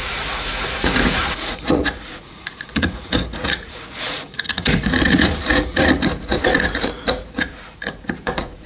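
A cloth rubbing over a wooden tabletop. Then, from about one and a half seconds in, a utility knife blade scraping and picking along a glue-line crack in solid mahogany, digging out old reddish filler, heard as quick irregular scratches and clicks.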